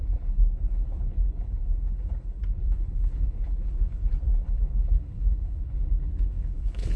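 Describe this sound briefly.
A few soft footsteps on gravel.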